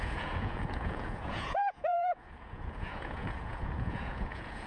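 Mountain bike ridden fast over a rough trail: steady rumble and rattle of tyres and frame with wind buffeting the microphone. About two seconds in the riding noise cuts out for half a second while two short, high-pitched, vocal-like notes sound, an edited-in sound clip.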